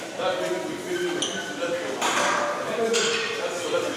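Men's voices talking indistinctly in a gym, with a brief high ping about one and a half seconds in.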